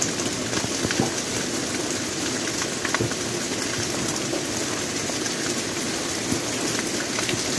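Heavy rain falling steadily: an even hiss with many sharper drop hits scattered through it.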